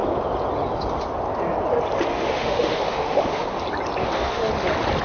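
Steady rush of lapping lake water, with a few small splashes.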